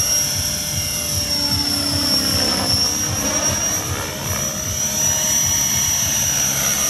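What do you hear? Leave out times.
Radio-controlled model helicopter flying: a steady high-pitched whine over a fast rotor chop.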